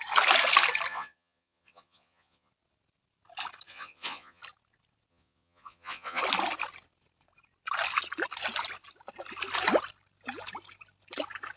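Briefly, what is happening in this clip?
Water splashing and sloshing in about a dozen short, separate bursts with quiet gaps between them.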